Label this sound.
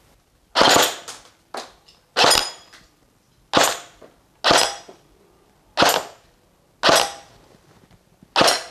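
airsoft rifle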